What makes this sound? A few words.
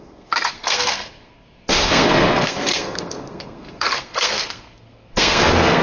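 shotgun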